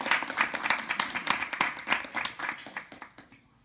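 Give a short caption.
Audience applauding.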